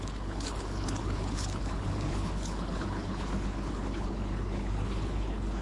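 Outboard motor running steadily with the boat under way, water rushing in the wake and wind buffeting the microphone. A short knock sounds near the end.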